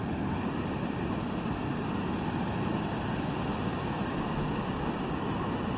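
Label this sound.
river rapids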